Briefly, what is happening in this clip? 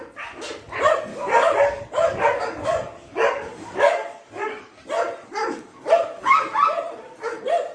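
Dogs barking over and over in short, overlapping barks.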